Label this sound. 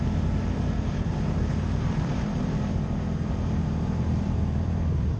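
UTV engine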